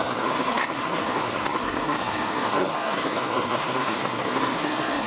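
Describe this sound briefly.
A vacuum membrane press running.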